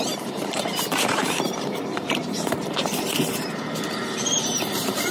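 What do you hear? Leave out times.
An album box and its contents handled by hand while being unboxed: cardboard and plastic rustling, sliding and scraping, with scattered clicks and taps.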